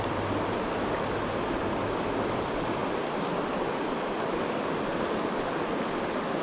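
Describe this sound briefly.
River water flowing steadily, a continuous rushing noise.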